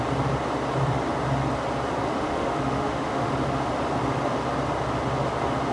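Electric household fan running steadily: a constant rush of air with a low motor hum that wavers slightly in strength.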